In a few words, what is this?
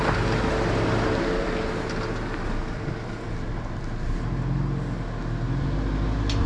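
car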